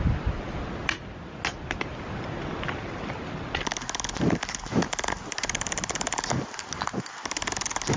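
Small hatchet striking wood twice, two sharp knocks about half a second apart, then a long run of fast scratchy crackling as the blade is worked along a thin stick, splitting off kindling, which stops just before the end.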